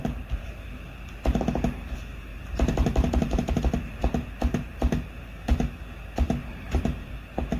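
Typing on a laptop keyboard: quick runs of keystrokes, then single key presses about half a second apart.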